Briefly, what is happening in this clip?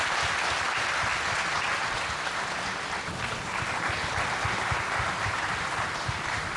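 Audience applauding, many hands clapping together in a dense, steady patter that slowly eases off.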